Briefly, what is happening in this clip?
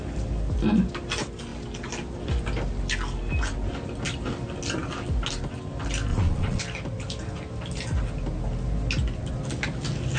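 Close-up eating sounds: crisp fried chicken being torn, bitten and chewed, a run of irregular sharp crunches and clicks.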